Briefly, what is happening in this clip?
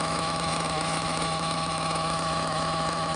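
Small 1/8-scale nitro buggy engine idling steadily at a high, buzzing pitch.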